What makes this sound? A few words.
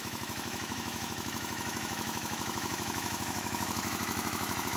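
engine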